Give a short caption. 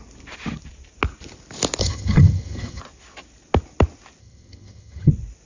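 A series of sharp cracks and knocks from sticks and branches being handled, about seven at uneven gaps.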